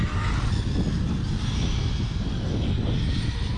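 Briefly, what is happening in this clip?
Radio-controlled cars driving round an asphalt course, their motors whining and swooping up and down in pitch as they speed up and slow down, over a steady low rumble.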